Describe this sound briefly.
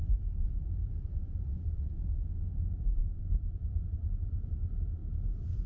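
Steady low rumble of a car driving on the road: tyre and engine noise.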